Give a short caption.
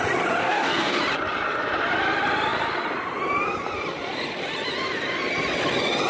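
Traxxas Slash electric RC truck driving, its motor whining up and down in pitch with the throttle over a rushing noise.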